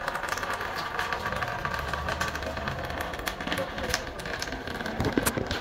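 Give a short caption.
Water trickling and splashing from a homemade plastic-bottle fountain.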